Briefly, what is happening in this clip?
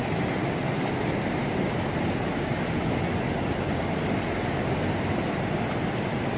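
Muddy flash-flood water rushing over rocks in a wadi, a steady loud rush.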